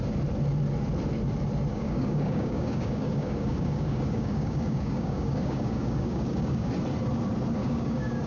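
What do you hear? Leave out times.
Kobe Electric Railway electric train running at a steady speed, heard from on board: a loud, even hum of traction motors and wheels on rail with a few held low tones, unchanging throughout.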